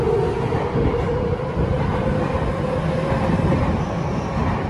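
Tozai Line subway train running along the platform: wheels rumbling and clattering on the rails under a motor whine that rises slightly in pitch, the sound of a train gathering speed. It begins to fade near the end.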